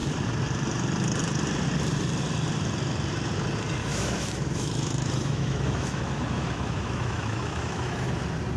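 Motorcycle engine running at low speed, heard from the rider's seat, with a steady rumble of surrounding road traffic in slow, congested flow.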